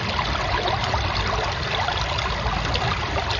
Sound effects > Natural elements and explosions
iPhone 16 stereo recording of creek